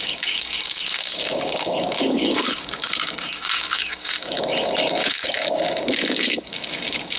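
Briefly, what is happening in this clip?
Eggshell cracking and crinkling as it breaks open in hatching: a dense run of small sharp cracks.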